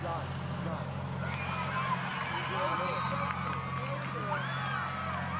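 Several distant voices calling and shouting over one another, growing busier about one and a half seconds in, over a steady low hum.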